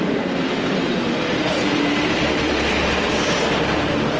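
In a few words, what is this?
car traffic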